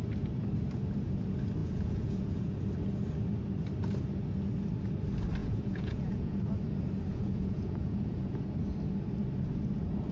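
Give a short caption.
Steady low rumble inside an Airbus A350-900 cabin while taxiing, with the Rolls-Royce Trent XWB engines at idle and a steady hum.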